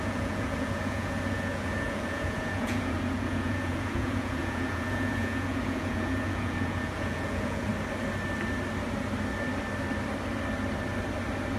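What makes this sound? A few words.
welding machine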